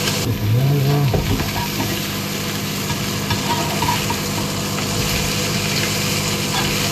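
Whiting fillets, spring onion and garlic sizzling in butter in a non-stick frying pan, a steady hiss, with a knife and fork pushing the food around the pan.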